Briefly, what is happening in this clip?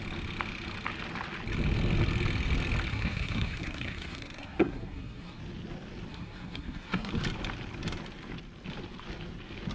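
Trek X-Caliber 8 hardtail mountain bike riding down a dirt trail: the knobby tyres roll over dirt and rocks, with scattered clicks and knocks from the bike over bumps. A low wind rumble on the microphone runs underneath.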